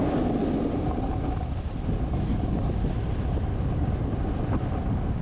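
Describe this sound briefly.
Wind buffeting the camera microphone of a skier moving downhill, with the rushing hiss of skis sliding over groomed snow.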